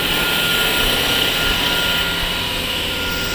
Presslufthammer/Betonschneidemaschine. Große Bergstraße. 07.10.2009 - Renovierungsarbeiten im Forum Altona